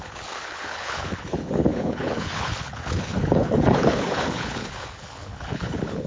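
Wind rushing over a phone's microphone while skiing downhill, with skis hissing and scraping over packed snow. The rush swells and is loudest about three and a half seconds in, then eases.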